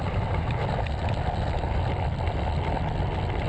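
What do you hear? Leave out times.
Steady rush of wind across the microphone of a camera on a road bike riding along an asphalt road, a loud even noise heaviest in the low range.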